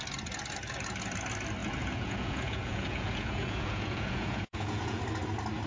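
Rat rod pickup trucks' engines rumbling at low speed as the trucks roll slowly by; the last is a rusty Chevrolet Apache pickup. The sound cuts out for an instant near the end as one truck gives way to the next, and a steady low idle follows.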